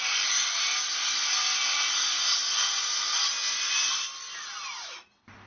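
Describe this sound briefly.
Makita XGT 40V CS002G cordless cold-cut metal circular saw with a 45-tooth blade cutting through 8 mm steel plate: after a few sharp clicks.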